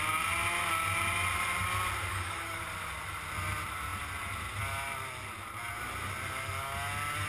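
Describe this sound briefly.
A 100cc two-stroke go-kart engine heard from on board at racing speed, its revs rising and falling again and again through the corners and straights.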